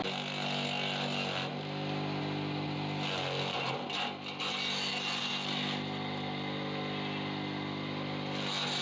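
Small electric forage chopper running with a steady motor hum. About three seconds in, the pitch sags briefly as a bundle of leaves is fed in and shredded, then recovers.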